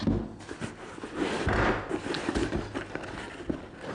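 Cardboard packaging handled on a plywood workbench: a soft thud near the start, then one louder thump about one and a half seconds in, followed by faint rustling as the cardboard box flaps are opened.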